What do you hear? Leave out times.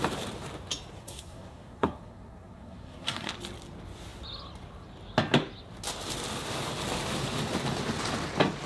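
Gravel crunching under footsteps and a garden cart's wheels, with scattered sharp knocks and clatters as the plastic cart and plastic nursery pots are handled.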